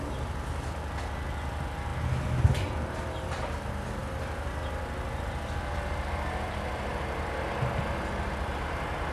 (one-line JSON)
{"title": "Da'an District, Taipei - Construction", "date": "2012-02-06 11:19:00", "description": "Construction, Sony ECM-MS907, Sony Hi-MD MZ-RH1", "latitude": "25.01", "longitude": "121.55", "altitude": "14", "timezone": "Asia/Taipei"}